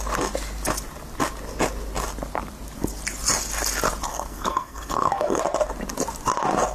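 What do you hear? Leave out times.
Close-miked ASMR eating: a person biting into and chewing hard, crunchy chunks of food, a dense run of sharp crackling crunches with no pause.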